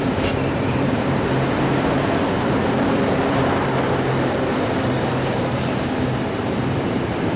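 Loram C21 rail grinder train (Network Rail C2101) passing close by: a steady engine drone over loud rolling wheel-and-rail noise, with a couple of sharp clicks, one soon after the start and one near the end.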